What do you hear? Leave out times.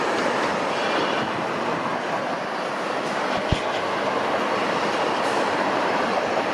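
Steady din of a city construction site.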